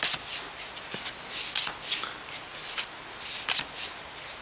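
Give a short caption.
Bicycle Earthquake playing cards dealt one at a time onto a pile on a cloth mat.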